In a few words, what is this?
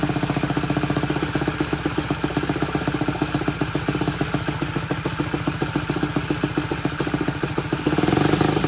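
model airplane engine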